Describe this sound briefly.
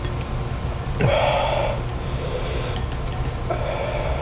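Eating sounds from a bowl of very spicy instant noodles.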